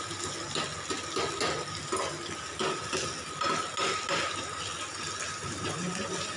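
Chopped onion, green chilli and garlic sizzling in hot oil in a stainless steel frying pan, with a steel ladle scraping and clinking against the pan at irregular moments as they are stirred.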